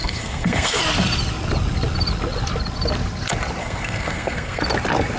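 Wind and water around a small fishing boat, with a few scattered clicks and knocks from handling rod and reel on the deck. The sharpest click comes about three and a half seconds in.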